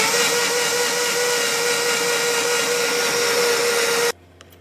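Countertop blender running on a jar of fruit and water, its motor settling into a steady whine just after spinning up, then switched off abruptly about four seconds in.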